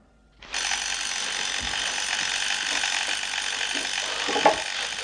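Electric bell ringing continuously, starting about half a second in: the signal that food has come through the hatch. A sharp knock sounds just before the end.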